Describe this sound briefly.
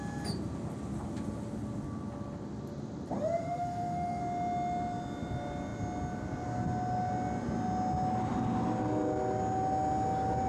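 Electric lift motor of a pickup-mounted truck-lift crane whining steadily as it hoists and tips a loaded steel dump bed.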